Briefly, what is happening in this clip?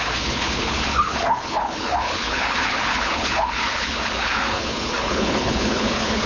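Dog grooming dryer blowing steadily, an even loud hiss of air over a dog's coat.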